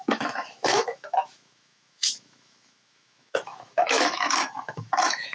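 Handling noise from a knife sheath and its straps: a few sharp clicks and knocks, a short high click around two seconds in, then a denser run of knocks and rustling close to the microphone about four seconds in.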